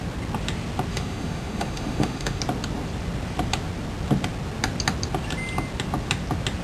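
Plastic buttons of a game controller clicking irregularly, several clicks half a second in uneven clusters, over a faint steady low hum.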